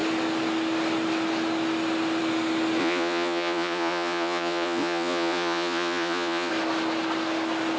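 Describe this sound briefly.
Shop vac running steadily, blowing air to dry a duck's feathers: an even rush of air over a constant motor hum.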